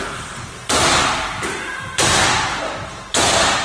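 Medicine ball thudding into hands as it is caught in a two-person passing drill: three thuds about a second and a quarter apart, each echoing briefly in a bare room.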